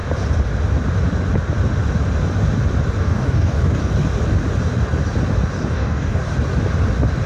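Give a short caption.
Car driving at speed, heard from inside the cabin: a steady low road-and-wind rumble.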